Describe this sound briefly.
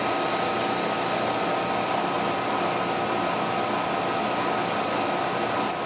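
Mist coolant sprayer hissing steadily on compressed air.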